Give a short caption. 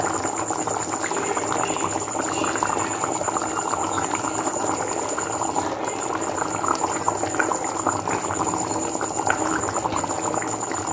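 Thick chicken curry boiling hard in a clay pot: a steady, busy bubbling with many small pops, the curry at a full rolling boil.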